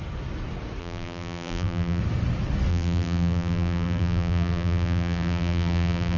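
Car driving in city traffic, heard from inside the cabin: a steady low rumble of engine and road noise, growing a little louder about one and a half seconds in.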